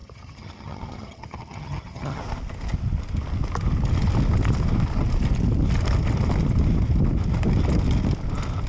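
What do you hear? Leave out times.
Wind buffeting an action camera's microphone over the rumble and rattle of a mountain bike riding fast down a dirt trail, with scattered knocks from the bike over the ground.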